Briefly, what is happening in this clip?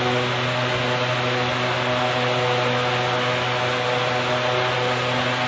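Steady electrical hum with several fixed tones over a constant hiss.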